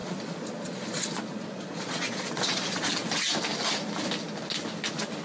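Ferrets scrambling through a fabric play box of plastic balls and a clear ribbed plastic tunnel: scattered clicks, rustles and light clatter of balls. The loudest rustle comes a little before three and a half seconds in.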